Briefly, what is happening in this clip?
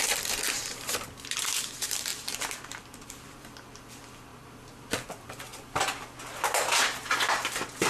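Plastic shrink-wrap and foil trading-card packs crinkling and tearing in repeated bursts as sealed card boxes are opened and their packs pulled out, with short pauses between.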